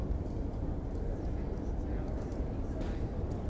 Airport Nice Cote D'Azur (NCE), Rue Costes et Bellonte, Nice, France - Waiting at baggage reclaim
Waiting for the bags to turn up on the carousel, I found myself listening to how quiet the space was, comparatively. Folk waited patiently, a bit bored, listless in the heat, and the carousel didn't have any of the normal shrieks, squeaks, or bangs, but purred quite quietly along, bringing people their luggage in a leisurely way.